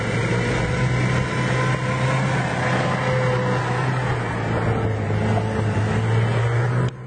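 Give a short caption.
Engines of 4x4 off-road vehicles crawling up a rocky track one after another, revving up and dropping back in pitch as they climb.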